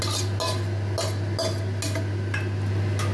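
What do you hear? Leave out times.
Metal spatula scraping and clinking against a pan and a stainless steel bowl as thick cooked curry is scraped out into the bowl: a quick string of sharp metallic clinks and scrapes over a steady low hum.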